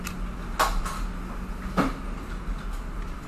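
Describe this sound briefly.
Mouse clicks and keyboard key presses over a steady electrical hum and room hiss.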